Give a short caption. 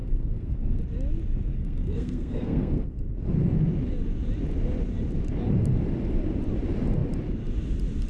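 Wind buffeting the camera microphone in flight under a paraglider, a steady loud low rumble.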